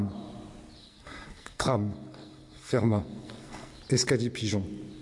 La Friche - Forge - Echo - Parcours
De Marine Mane, dit par BMZGD
Rheims, France, 27 May 2012